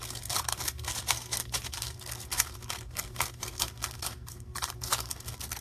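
Rapid, irregular tapping and scuffing of an ink blending tool dabbed against the edges of a glassine paper bag, distressing it with ink.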